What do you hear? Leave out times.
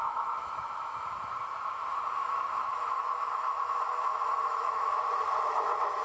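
A train running over the track, with wheels rattling over the rails.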